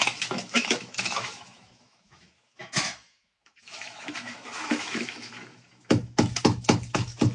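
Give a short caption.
Ice in a chest-freezer ice bath being broken up by hand: irregular knocks and cracks of tool on ice.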